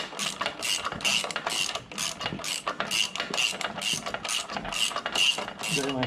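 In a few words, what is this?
ratchet wrench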